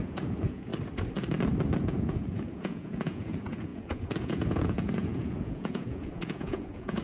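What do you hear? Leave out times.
Fireworks display: aerial shells bursting in a continuous barrage, many bangs in quick succession over a steady low rumble.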